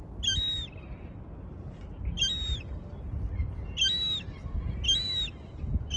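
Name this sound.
gull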